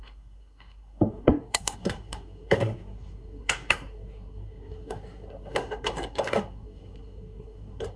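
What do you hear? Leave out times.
Kitchen prep sounds: containers knocking and clicking on a countertop, soy milk poured from a carton into a plastic container, and a resealable bag rustling as seeds are scooped out.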